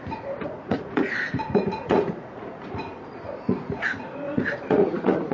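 Butane gas canister being fitted into a folding camping stove's locking collar: a series of sharp metal clicks and knocks, with a few short hisses of gas escaping while the canister is not yet seated cleanly.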